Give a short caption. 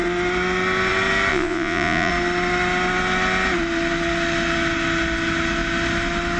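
Sportbike engine heard onboard on a racetrack, with wind rush.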